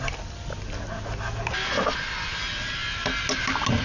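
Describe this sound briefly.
Metal spoon stirring a spiced sauce in a ceramic bowl.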